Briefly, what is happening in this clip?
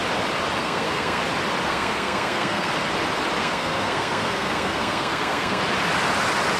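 Rushing water of a mountain headwater stream, a steady, even rush with no break.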